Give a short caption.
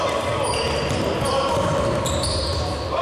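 Futsal game in an echoing sports hall: voices calling out across the court over the knocks of the ball being kicked and bouncing on the wooden floor.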